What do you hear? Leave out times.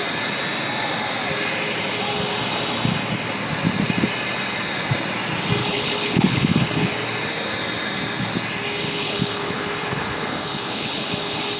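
E-flite Blade 450 electric RC helicopter hovering: the brushless motor and rotor head give a steady high whine.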